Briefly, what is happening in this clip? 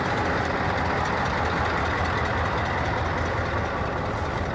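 Scania R164 480's 16-litre V8 diesel idling steadily at close range.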